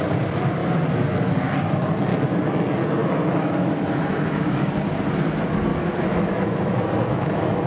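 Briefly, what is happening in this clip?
Twin F119 turbofan engines of an F-22 Raptor flying a display overhead.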